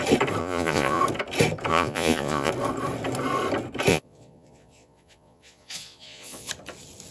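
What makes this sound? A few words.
cutting machine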